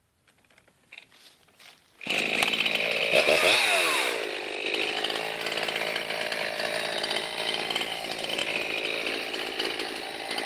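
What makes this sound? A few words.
chainsaw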